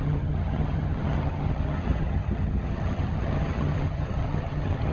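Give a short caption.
Steady wind buffeting the microphone on a moving cruise ship's open deck, over the rushing of the ship's churning wake.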